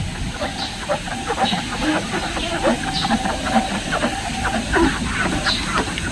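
Chickens clucking, with light wiping of a sponge applicator on car window glass.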